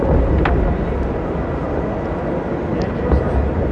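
Low, steady arena ambience from a taekwondo match broadcast, with a few soft knocks.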